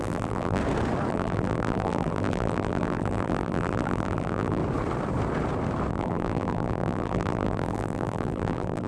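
Wind rushing over the microphone on a moving motorcycle, a loud, steady roar of wind and road noise with no distinct engine note.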